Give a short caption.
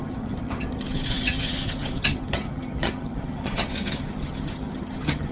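Kitchen handling sounds: scattered sharp clicks and knocks of utensils and dishes.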